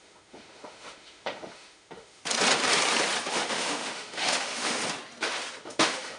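Crumpled brown packing paper rustling and crinkling as it is pulled by hand out of a cardboard box. A few faint rustles, then loud, continuous crinkling from about two seconds in.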